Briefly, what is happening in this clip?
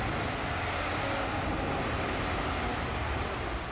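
Heavy diesel engines running steadily, with a held whining tone: a dump truck's engine drives the hydraulic hoist that raises its tipper bed, and a bulldozer runs as well.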